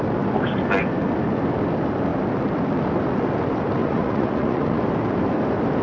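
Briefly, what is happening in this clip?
A steady, loud rushing noise throughout, with indistinct talk from the test crew coming and going.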